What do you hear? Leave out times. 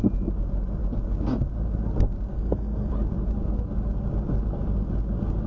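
Steady low rumble of a car's engine and cabin, picked up by a dashcam microphone inside the car.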